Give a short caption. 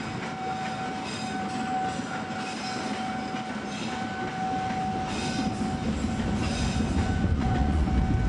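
Passenger train rolling slowly past: a steady rumble with scattered clicks of wheels over the rail joints. A steady high tone holds over it throughout.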